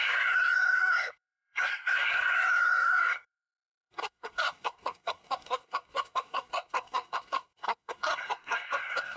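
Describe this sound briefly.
Domestic chickens clucking in rapid runs of short notes.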